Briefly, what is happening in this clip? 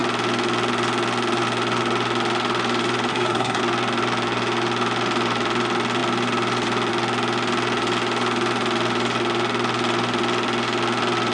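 Film projector running: a steady mechanical hum and whir that does not change.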